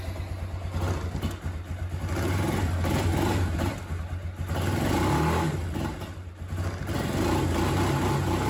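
Kawasaki Bayou 250 ATV's single-cylinder four-stroke engine running on choke while still cold, with the throttle worked so the revs rise and fall several times. It runs on a freshly replaced carburetor and doesn't sound too bad.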